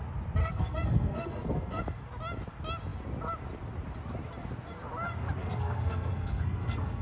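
Two Canada geese honking over and over, a string of short, upward-sliding honks, with a low rumble underneath.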